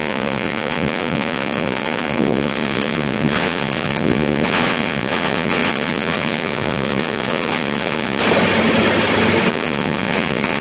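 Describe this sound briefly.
Heavy diesel engine of a BharatBenz tipper truck running steadily as it manoeuvres, with a few knocks.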